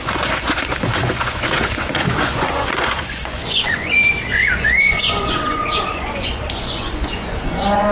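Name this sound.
quail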